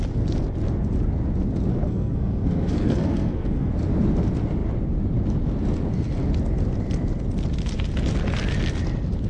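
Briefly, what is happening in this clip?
Wind buffeting a moving microphone: a loud, steady low rumble.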